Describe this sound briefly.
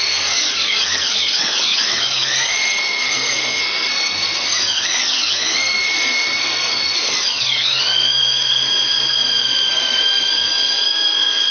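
Handheld electric drill mixer with a paddle stirring a cement-and-sand concrete mix in a plastic bucket.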